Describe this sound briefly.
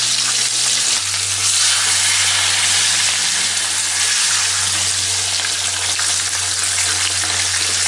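Whole sea bream frying in hot oil in a pan, a steady sizzle and bubbling.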